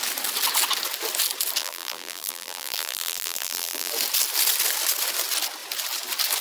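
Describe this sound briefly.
Dry leaves and grass rustling and crackling as small dogs root and sniff through them, with many short snaps and clicks.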